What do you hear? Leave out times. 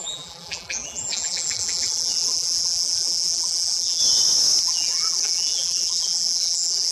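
Small birds chirping and twittering in quick, high, repeated trills.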